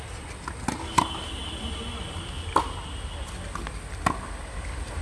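Tennis ball being struck by rackets in a rally: three sharp hits about a second and a half apart, over a steady low rumble.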